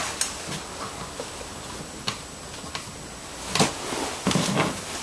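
Scattered small clicks and taps of a screwdriver and fingers on a laptop's plastic screen bezel as its two bottom screws are driven in, a few sharp ticks spread over several seconds.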